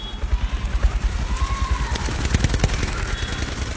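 Young sun conure flapping its wings close to the microphone: a rapid, irregular flutter of clicks and wing beats, densest a couple of seconds in.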